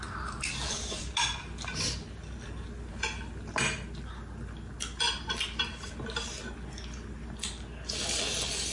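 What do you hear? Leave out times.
Table eating sounds: a fork clinking and scraping on ceramic plates, with scattered sharp clinks.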